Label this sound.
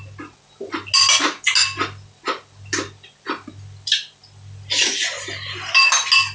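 spoon and bowl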